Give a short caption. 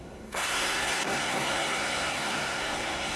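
Grilled cheese sandwich frying in a nonstick skillet. A plastic spatula taps and scrapes against the pan a few times.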